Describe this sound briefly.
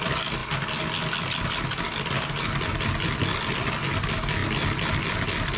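Electric hand mixer running steadily, its twin beaters whirring through a thick butter and caramelized condensed milk cream in a plastic bowl.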